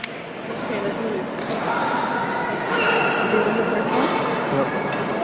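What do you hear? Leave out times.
Indistinct voices carrying through a large gym hall, with sharp clicks of badminton rackets striking the shuttlecock every now and then during a doubles rally.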